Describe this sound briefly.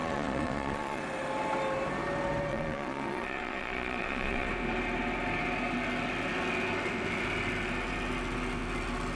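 Diesel engines of a motor grader and a single-drum road roller running under load, a steady heavy drone whose pitch shifts as the machines work. The sound changes abruptly several times.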